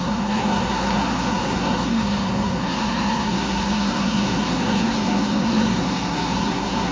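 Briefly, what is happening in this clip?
Truck-mounted carpet-cleaning machine running steadily at constant speed: an even engine hum with a steady higher tone that does not change.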